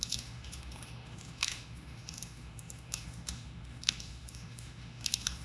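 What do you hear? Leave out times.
Wood fire crackling: a log burning on embers in a metal fire ring, giving irregular sharp pops and snaps.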